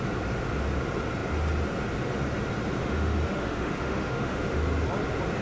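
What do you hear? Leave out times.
Volvo B450R double-decker coach on the move, its engine and road noise heard as a steady rumble inside the cabin.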